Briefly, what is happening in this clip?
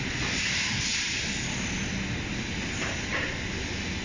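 Plastic-bottle production and packaging machinery running with a steady low hum, broken by repeated short bursts of compressed-air hiss at uneven intervals from the pneumatic machines.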